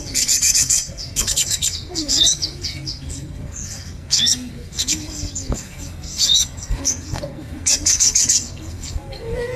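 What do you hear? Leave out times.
Sunbird (sogon) singing.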